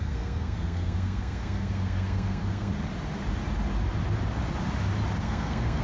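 Street traffic noise: a steady low rumble of passing and running vehicles.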